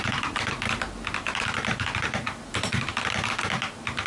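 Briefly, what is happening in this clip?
Steady fast typing on an NK65 Entry Edition mechanical keyboard with Gazzew Boba U4T 62g tactile switches lubed with Tribosys 3203 and MT3 keycaps, picked up by a camera microphone. It is a dense stream of keystroke clacks broken by a few short pauses.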